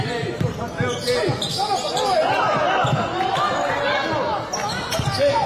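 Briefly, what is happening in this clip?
Basketball dribbled on a hardwood court in a sports hall during live play, with players' voices calling out over it.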